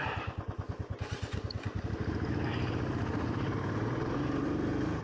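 Royal Enfield Classic 350's single-cylinder engine pulling away: distinct, evenly spaced thumps at first, merging after about two seconds into a steadier, fuller drone as the bike gathers speed.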